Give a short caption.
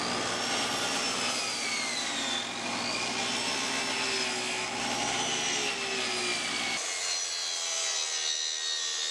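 Power saws cutting plywood: a steady saw whine whose pitch wavers as the cut is fed.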